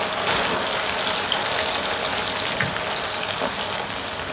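Split moong dal sizzling steadily as it deep-fries in hot oil, the oil bubbling around it in a wire-mesh strainer.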